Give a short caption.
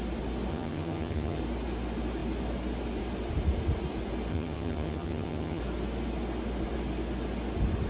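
Steady room background noise, a low hum under an even hiss.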